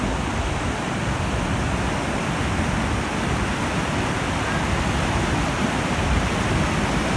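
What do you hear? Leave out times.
Harajiri Falls, a wide 20-metre waterfall, and the churning rapids at its lip: a steady rushing of falling water.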